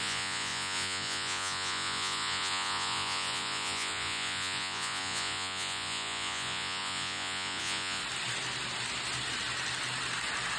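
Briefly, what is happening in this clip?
Two Bachmann HO-scale starter-set trains running at once on plastic-roadbed track: a steady whir of small electric locomotive motors and rumble of wheels on the rails, swelling a few times as a train passes close.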